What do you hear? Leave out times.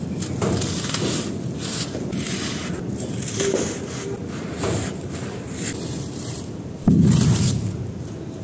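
Dry sand-cement chunks crumbled by hand: gritty crunching and trickling dust in repeated bursts. Late on, a chunk lands with one loud thud.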